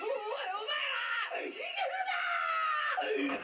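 An anime character's voice screaming and wailing in Japanese, the pitch wavering up and down, with a long drawn-out cry in the second half.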